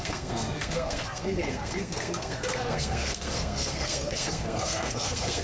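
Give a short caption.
Knife scraping scales off a large black pomfret on a wooden chopping block: many quick, short scraping strokes, with voices chattering in the background.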